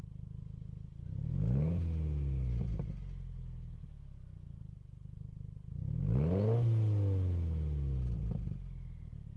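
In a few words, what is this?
car exhaust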